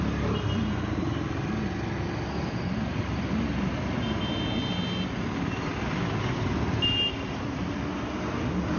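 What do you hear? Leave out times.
Steady road traffic noise as military trucks' diesel engines run past along with motorcycles and cars.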